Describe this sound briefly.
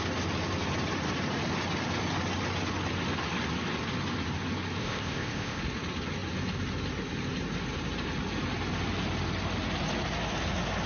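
Kubota DC-60 combine harvester's diesel engine and machinery running steadily under a constant drone.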